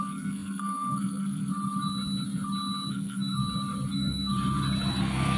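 Diesel engine of a Mitsubishi Fuso truck running steadily under a reversing alarm beeping about once a second. A second, higher-pitched reversing beeper joins about one and a half seconds in, alternating with the first. Near the end the noise swells as a motorcycle passes close by.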